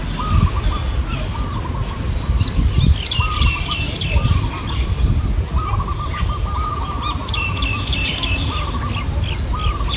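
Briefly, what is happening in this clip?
Birds chirping and calling.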